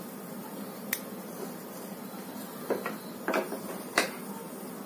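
Kitchen scissors snipping the crust off a slice of soft white bread on a plate: about four short sharp clicks spread out over a faint steady hiss.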